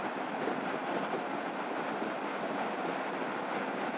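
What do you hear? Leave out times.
Honda ST1100 touring motorcycle cruising at freeway speed.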